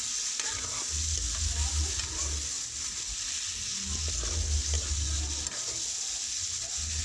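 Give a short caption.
Chicken pieces frying in oil in an iron kadai, a steady sizzle, while a metal ladle stirs and scrapes them around the pan.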